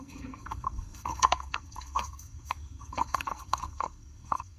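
Stir stick scraping and clicking against the inside of a thin plastic cup while mixing a thick white mixture: light, irregular scrapes and clicks in small clusters that stop about four and a half seconds in.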